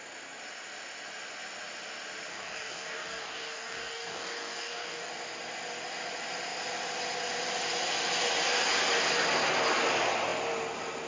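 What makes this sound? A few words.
vehicle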